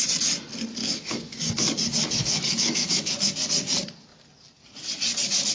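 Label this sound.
emery cloth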